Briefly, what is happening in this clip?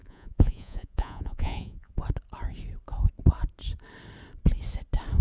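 Close, indistinct whispering into the microphone, broken up by sharp clicks and a few low thumps.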